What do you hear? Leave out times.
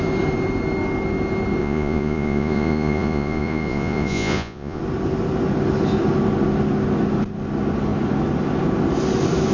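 Cabin noise of a Stockholm commuter rail X10 electric multiple unit running at speed: a steady rumble of wheels on track under a steady electric hum.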